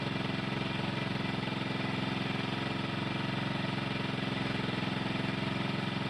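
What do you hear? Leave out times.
Small engine running steadily at constant speed, an even drone with no change in pitch.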